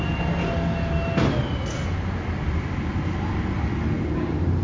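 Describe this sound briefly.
Tilt-tray tow truck running with a steady hum and whine.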